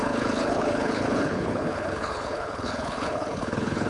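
Dirt bike engine running steadily while riding; the engine note eases off about one and a half seconds in and picks up again near the end.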